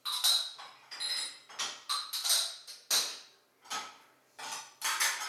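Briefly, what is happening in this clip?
Irregular clinking and clattering of hard objects, some knocks with a brief ringing tone.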